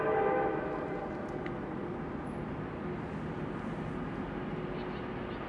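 CSX freight train's locomotive horn, ending about half a second in, followed by the steady rumble of the train rolling through the grade crossing.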